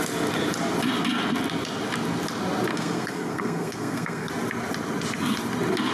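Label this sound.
knocking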